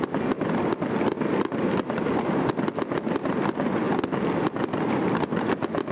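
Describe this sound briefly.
Fireworks going off without a break: dense, rapid crackling and popping from aerial shells and red fountains fired over the water.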